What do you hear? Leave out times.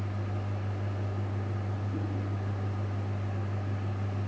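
Steady low electrical hum from a 5-axis CNC bridge saw for stone, running with its blade not cutting.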